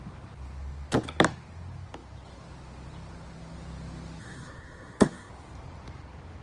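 Thrown cornbag striking the wooden Cornbowl board and its white plastic-pipe pins: two sharp knocks close together about a second in, and one louder crack about five seconds in.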